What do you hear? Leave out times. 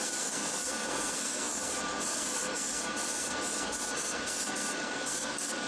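Paint being sprayed onto a masked model car chassis: a steady motor hum with two steady tones, over which a hiss of spray starts and stops in short bursts.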